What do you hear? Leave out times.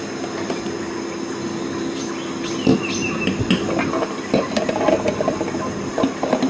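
Sharp metallic clicks and clinks of a Leatherman Skeletool multi-tool being handled, its parts opened and folded.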